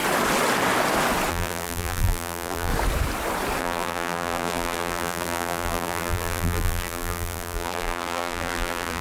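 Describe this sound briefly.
Sea waves washing.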